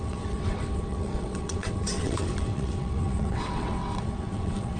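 Steady low electrical hum with a few fainter steady tones above it, broken by a few short, sharp clicks about two seconds in.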